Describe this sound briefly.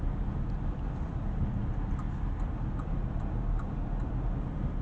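Cabin noise inside a 2023 Bentley Flying Spur Speed cruising on a freeway: a steady low rumble of tyres and its twin-turbocharged W12, well muted by the insulation. A few brief low thumps stand out.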